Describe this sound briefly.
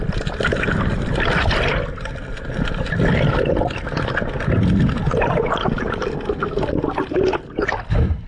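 Sea water gurgling and splashing close up, with irregular sharp knocks.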